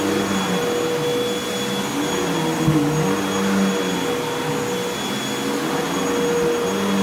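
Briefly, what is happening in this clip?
Upright vacuum cleaner running while pushed back and forth over carpet: a steady motor whine with high tones over a rushing hiss, and a lower hum that rises and falls with each stroke. A few short knocks.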